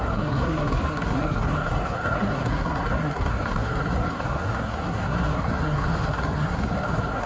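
A tractor's diesel engine idling steadily, with an even low chug.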